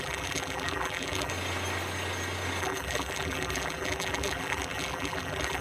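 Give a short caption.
Truck-mounted borewell drilling rig running steadily at normal compressor pressure. Its engine and air compressor make a constant low hum, over a dense rushing noise as compressed air blows dust and cuttings out of the hole.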